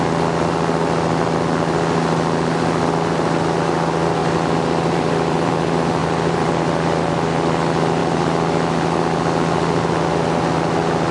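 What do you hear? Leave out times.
Small aircraft's engine and propeller droning steadily in flight, holding one unchanging pitch, with a hiss of rushing air over it.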